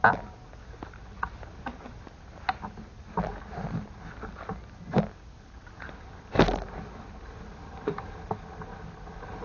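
Child's bike rattling and knocking as it rolls over a bumpy dirt path, heard from a camera mounted on it: irregular sharp clicks and jolts, the loudest about six and a half seconds in.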